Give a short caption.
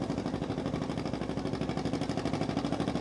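Antique John Deere two-cylinder tractor engine pulling hard under load against a weight-transfer sled, running at a steady pitch and growing gradually louder as it comes closer.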